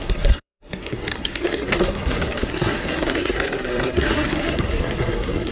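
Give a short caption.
A bicycle rolling over a rough dirt trail, with steady tyre and rolling noise and frequent rattles and clicks from the bike.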